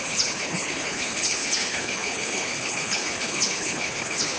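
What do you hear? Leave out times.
Rainforest canopy ambience: a steady, high insect drone.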